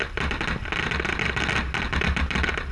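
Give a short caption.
Aerial fireworks display.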